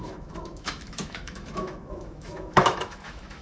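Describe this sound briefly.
Irregular sharp clicks and knocks, many of them scattered through, from a handheld tool and wire mesh lath being worked into a patch hole in a stucco ceiling.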